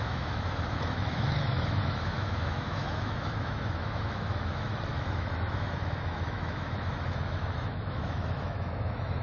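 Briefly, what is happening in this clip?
Steady low rumble of street traffic and idling vehicle engines.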